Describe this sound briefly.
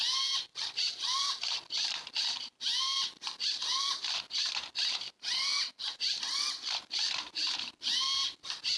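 LEGO Mindstorms EV3 Rubik's-cube-solving robot at work: its servo motors whir in a long series of short moves, each a whine that rises and falls in pitch, with plastic clicks and clacks between moves as the arm tips and the turntable turns the cube.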